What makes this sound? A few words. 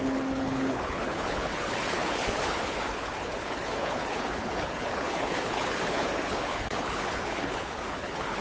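ship's whistle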